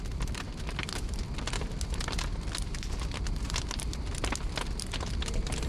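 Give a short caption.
Brush pile of wet, rain-soaked wood burning, with dense crackling and popping: many sharp snaps over a steady low rush. The fire is only just catching.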